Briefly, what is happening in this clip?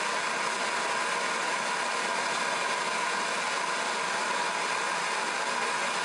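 Handheld gas torch burning steadily.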